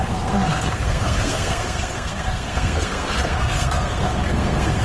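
Water sloshing and trickling against a fishing boat's hull over a low steady rumble.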